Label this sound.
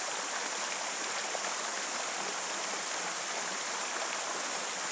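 stream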